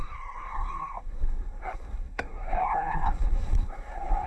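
A wild dog, shot and down, crying out in long wavering howls that rise, hold and fall, four times, one of them a short yelp about two seconds in. A single sharp click sounds between the cries.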